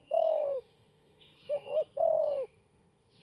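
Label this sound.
dove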